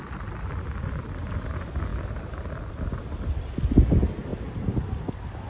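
Wind buffeting a handheld microphone over a low street rumble, with scattered faint handling clicks and one louder low thump about four seconds in.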